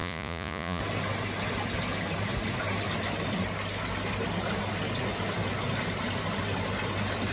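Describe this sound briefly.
Garden koi pond water trickling and splashing steadily.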